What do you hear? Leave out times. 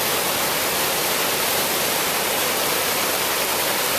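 River water rushing over the rocks and ledges of a shallow weir: a steady, even roar of white water.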